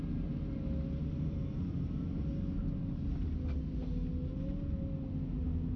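Komatsu PC290 excavator's diesel engine running steadily under load, heard from inside the cab, with a low rumble and a steady whine that wavers slightly in pitch as the loaded bucket is lifted from the trench and swung over to dump.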